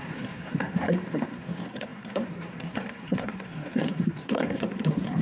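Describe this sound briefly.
Irregular light clicks and knocks, some with a faint high metallic ring, from fishing gear being handled aboard a kayak.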